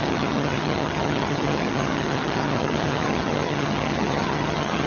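Muddy floodwater rushing in a fast torrent along a street: a loud, steady rushing noise.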